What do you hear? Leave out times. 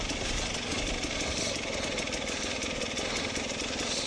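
Enduro motorcycle engine running at low revs while the bike goes down a steep, rough forest descent, heard from the rider's onboard camera, with the clatter of the bike over the rough ground.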